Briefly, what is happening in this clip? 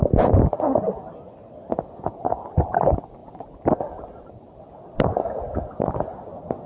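Seawater sloshing and slapping against a phone held at the surface by a swimmer, sounding muffled. It is broken by a string of sharp splashes and knocks.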